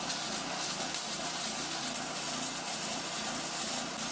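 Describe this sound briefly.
Electric arc welder crackling steadily as steel mounting points are tack-welded.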